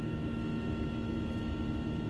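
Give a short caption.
Cabin noise of a Boeing 737-800 climbing out after takeoff: the steady loud rumble of its CFM56-7B jet engines and the air rushing past the fuselage, with several steady humming tones over it.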